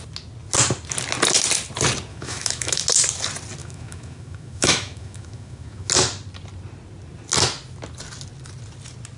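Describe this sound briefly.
Clear glitter slime being pressed, stretched and folded by hand, giving sharp bubble pops and sticky crackles. The pops come singly and in quick clusters.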